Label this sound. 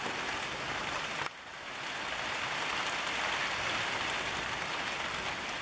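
rain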